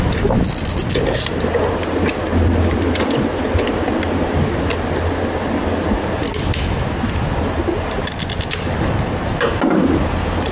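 A flat screwdriver prying at the plastic clips of a fuel pump module's housing, with small scattered clicks and scrapes and a few quick runs of ticks, over a low steady hum. A louder short knock comes about nine and a half seconds in.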